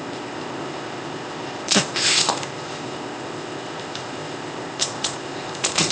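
A knife blade cracking and prying open a cooked mud crab's leg shell on a cutting board. Quick sharp cracks and clicks come in a cluster about one and a half seconds in and another near the end, over a steady background hum.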